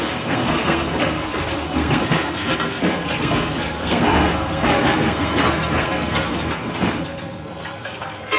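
Scrap rebar cutting machine running under load: a dense, irregular metallic clatter and crunch of steel bars being chopped, swelling louder about three and a half to four and a half seconds in.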